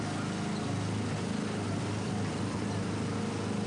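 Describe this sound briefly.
Small gasoline engine of an Autopia ride car running steadily at cruising speed, a constant low hum under a steady hiss.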